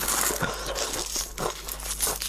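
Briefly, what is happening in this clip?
Frosted ice chunks bitten and crunched between the teeth close to a clip-on microphone: a steady run of sharp cracks and crunches.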